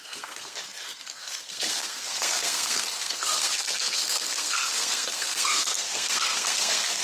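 Dry leaves and undergrowth rustling and crunching under a person's feet and body as they push through, growing louder about one and a half seconds in. A few short chirps sound over it.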